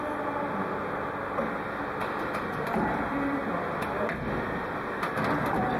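Automatic CO2 cylinder filling machine for soda-maker cylinders running: a steady mechanical din with a short hiss of gas at the start, then a series of sharp clacks and knocks from the clamps and valves.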